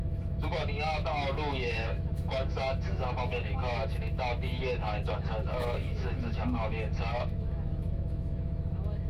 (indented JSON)
{
  "title": "Taitung Station, Taitung City - Interior of the train",
  "date": "2014-01-18 11:04:00",
  "description": "Train message broadcasting, Interior of the train, Binaural recordings, Zoom H4n+ Soundman OKM II",
  "latitude": "22.79",
  "longitude": "121.12",
  "timezone": "Asia/Taipei"
}